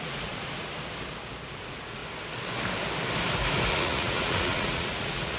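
Seaside ambience: a steady hiss of surf and wind, swelling louder for a couple of seconds about three seconds in.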